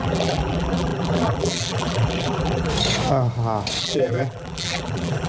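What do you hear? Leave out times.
Vermicelli noodles and vegetables being stir-fried in a wok: steady sizzling, with utensils scraping and clattering against the pan as the noodles are tossed.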